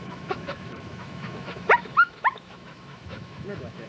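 A dog giving short, high-pitched yelps: two faint ones about half a second in, then three louder, quick ones around two seconds in.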